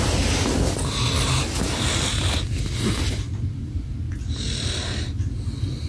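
Close breathing: several soft, hissy breaths about a second apart, over a steady low rumble.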